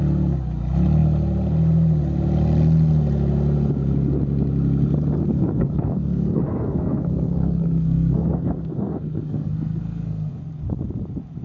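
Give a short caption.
Engine of a tube-frame off-road trial buggy running under load as it crawls over dirt mounds.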